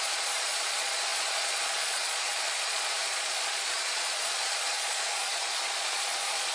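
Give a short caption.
Portable band saw running steadily with its blade cutting a small hand-held part: a loud, even rasping hiss with a steady whine underneath.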